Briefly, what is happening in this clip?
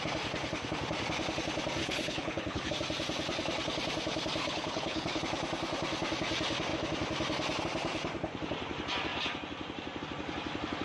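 Engine of an assembled circular saw rig running steadily with a fast, even chugging pulse.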